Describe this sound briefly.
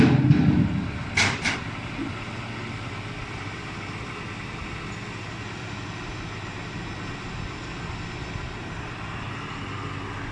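Log debarker on a veneer peeling line running with a steady low motor hum and rapid knocking and clattering of wood.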